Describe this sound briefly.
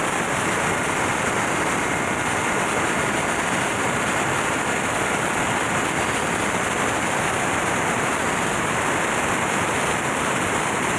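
MAN B&W auxiliary diesel generator engine running steadily, heard as a loud, constant din with no separate beats or changes.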